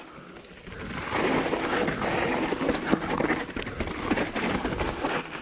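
Mountain bike being ridden over rough dirt trail: a steady rush of tyre noise with many quick knocks and rattles from the bike. The noise gets louder about a second in.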